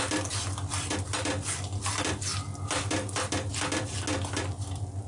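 Frying pan on a gas stove clattering and clinking as a hand presses a roti flat onto the egg in it: a run of irregular light clicks that stops about four and a half seconds in.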